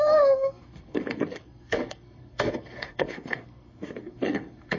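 Hard plastic Littlest Pet Shop figures clicking and tapping on a tabletop as they are moved and hopped by hand, in irregular clusters of sharp taps. It opens with a brief, loud wavering vocal tone.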